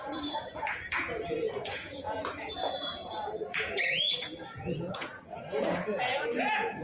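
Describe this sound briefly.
Voices of kabaddi players and onlookers calling out during play, with scattered sharp claps and slaps.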